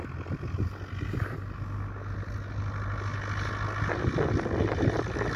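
Single-engine propeller light aircraft at full power on its take-off roll: a steady engine-and-propeller drone that grows gradually louder.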